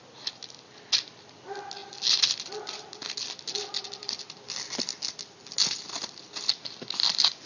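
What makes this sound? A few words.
dog footsteps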